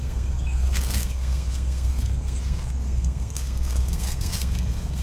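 Maize leaves rustling and crackling in short bursts as the plants are pushed aside and handled, over a steady low rumble.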